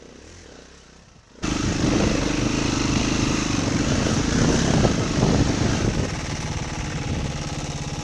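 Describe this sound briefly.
Enduro dirt bike engine running while being ridden on a trail.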